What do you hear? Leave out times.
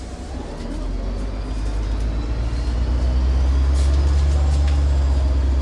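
MAZ-203 city bus heard from inside while driving.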